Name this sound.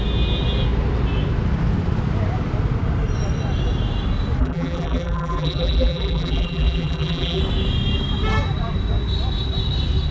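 traffic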